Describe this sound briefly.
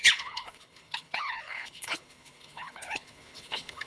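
Shih Tzu making short, high whining cries while being held and squirming.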